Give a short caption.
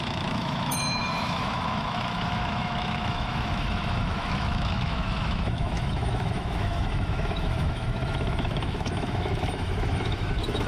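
Live-fire range sound of M1 Abrams tanks: a continuous heavy rumble broken by gunfire.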